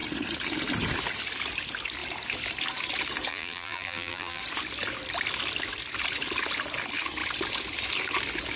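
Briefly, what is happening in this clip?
Tap water running in a thin stream and splashing over a toy vehicle held under it and into a plastic basket, with scattered small clicks throughout.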